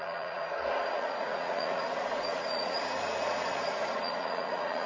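Scale RC Liebherr hydraulic excavator running, its simulated diesel engine sound playing while the hydraulic pump drives the arm and bucket; the sound gets louder about half a second in.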